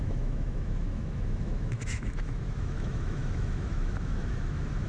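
Road and engine noise inside the cabin of a moving Nissan Almera N16: a steady low rumble, with a short click about two seconds in.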